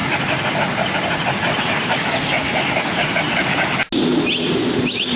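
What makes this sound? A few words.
bird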